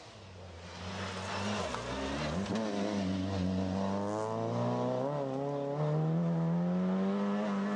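Rally car's engine revving hard as the car powers past on gravel, getting louder from about a second in. Its note rises and falls through the gear changes.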